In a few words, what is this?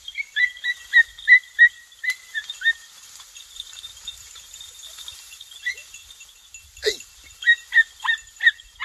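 dog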